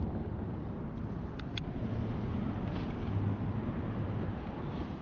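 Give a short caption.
Low, steady engine rumble with a faint hum.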